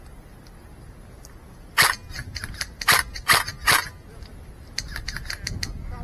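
Airsoft gun shots: four sharp cracks, one and then three in quick succession about half a second apart, followed a second later by a run of fainter clicks.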